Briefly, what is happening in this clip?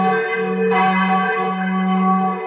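A single swinging church bell from a seven-bell tower peal starts ringing.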